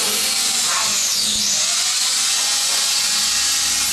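Electric cutting machine grinding a groove into a masonry wall for concealed pipes, running steadily with a loud high whine. Its pitch dips briefly and comes back up about a second in.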